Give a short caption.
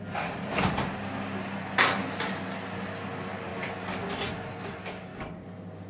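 A Hotpoint built-in oven door being pulled open, a metal baking tray slid onto the wire oven rack with a run of clunks and scrapes.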